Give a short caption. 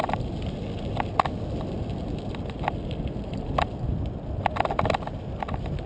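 Mountain bike rolling over loose, rocky gravel: a steady low rumble of tyres and riding noise, broken by scattered sharp clicks and rattles from stones and the bike.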